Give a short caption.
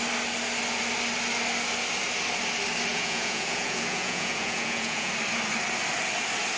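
Industrial air-bubble fruit and vegetable washing machine running: a steady mechanical hiss and hum from its bubbling tank and drives.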